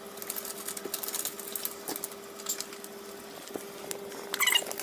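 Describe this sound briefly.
Dry powder poured from a foil bag pattering into a saucepan.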